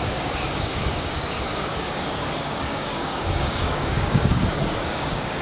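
A large flock of birds chattering with many high, short calls over a steady background of city noise, with a low rumble swelling about three and a half seconds in.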